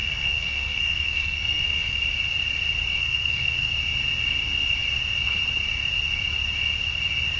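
Crickets trilling steadily at one high pitch, over a low background rumble.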